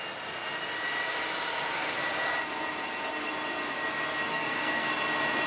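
John Deere four-track tractor pulling a trailed sprayer, its engine and tracks growing steadily louder as it approaches, with a steady high-pitched whine throughout.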